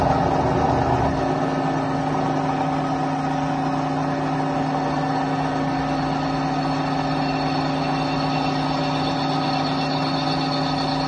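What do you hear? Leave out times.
Mini lathe running under a heavy cut on a 20 mm steel bar.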